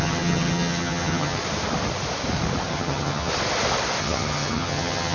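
Storm surf breaking and washing against the concrete tetrapods of a seawall, with tropical-storm wind buffeting the microphone in low, rumbling gusts. The gusts ease after about a second and pick up again near the end.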